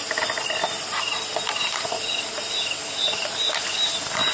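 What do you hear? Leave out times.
Night insect chorus: a steady high-pitched shrill.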